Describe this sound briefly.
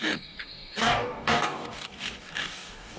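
Copper refrigerant line set being handled and bent into place: scattered irregular clicks, knocks and rubbing.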